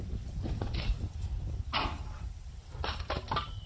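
Wind on the microphone with a few short sharp sounds as a paracord sling is thrown at a hanging metal weight plate. The loudest comes about halfway through, and a cluster of sharp knocks in the last second goes with the plate being struck and swinging on its cable.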